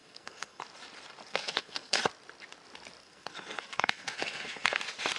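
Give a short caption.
Plastic mailer envelope being torn open and handled.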